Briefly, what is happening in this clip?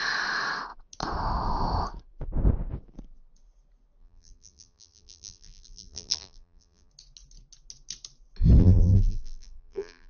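Close-miked ASMR sounds.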